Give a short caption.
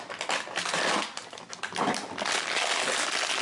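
Silver foil blind-bag wrapper crinkling as it is handled and pulled open, with cardboard box packaging rustling.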